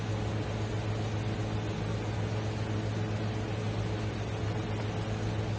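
Steady low electrical hum with an even hiss over it, unchanging throughout.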